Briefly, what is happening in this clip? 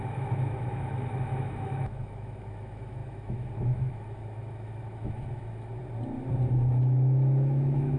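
In-cabin sound of a 2013 Ford Focus ST's turbocharged 2.0 EcoBoost four-cylinder breathing through an MRT Eco-Flow axle-back exhaust, with the Sound Symposer switched off, cruising at highway speed with a steady low engine drone.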